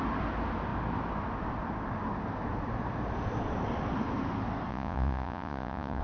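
Steady road-vehicle noise: a low engine rumble under a continuous hiss of tyres and traffic.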